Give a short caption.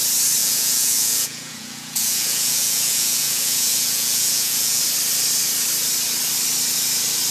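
Pressure washer jet spraying onto concrete: a loud, steady hiss with a steady low hum underneath.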